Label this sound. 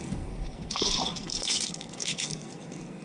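fish splashing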